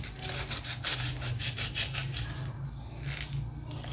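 Kitchen knife cutting and scraping through the skin of a roasted pineapple: a rapid series of short rasping strokes that thins out after about two and a half seconds.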